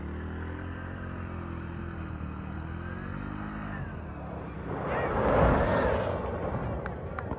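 Off-road rally car's engine running, its pitch wavering up and down with the throttle, then a loud rushing surge about five to six and a half seconds in as the car goes past close by.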